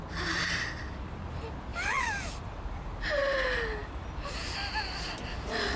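A girl's frightened voice: a run of short, nervous gasps and whimpers about a second apart, several sliding down in pitch.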